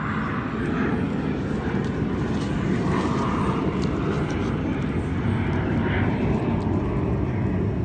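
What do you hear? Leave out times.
A steady low rumble that grows slowly louder, with a dog sniffing at the dirt close by in short bouts.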